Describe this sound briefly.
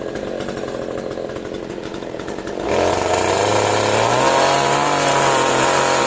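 Husqvarna petrol chainsaw cutting into the top of an upright wooden post.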